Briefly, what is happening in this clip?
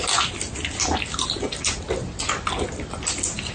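Close-up mukbang eating sounds: wet chewing and mouth clicks as soft fried pancakes dipped in sour cream are bitten and chewed, a string of small irregular smacks and ticks.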